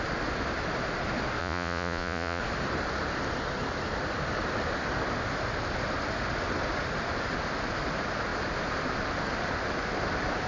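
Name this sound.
spillway water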